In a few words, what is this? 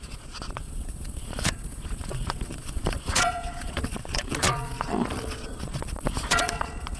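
propeller shaft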